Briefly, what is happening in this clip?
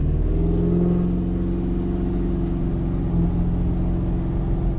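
Ford 6.7 L Power Stroke turbodiesel V8 of a 2011 F-250 pulling under acceleration, heard from inside the cab.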